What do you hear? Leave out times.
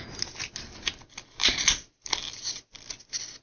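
Small paperboard battery box being handled and slid open by hand: light scrapes and clicks of cardboard.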